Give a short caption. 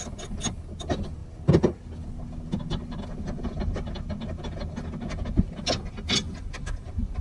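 Hand socket ratchet clicking in quick runs as bolts on a transmission mount bracket are worked loose, mixed with sharp metal clinks and knocks of the tool against the bracket.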